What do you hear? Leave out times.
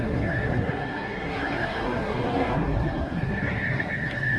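Sodi RTX electric kart's motor whining, its pitch gliding up and down as the kart speeds up and slows through the corners, over constant road noise from the tyres and chassis. Short tyre squeals come in several corners.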